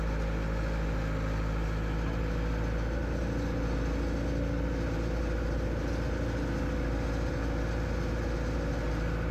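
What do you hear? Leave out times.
Bobcat M970 skid-steer loader's engine running steadily, heard from inside the open cab while the machine carries a round hay bale.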